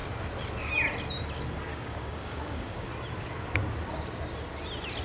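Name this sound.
bird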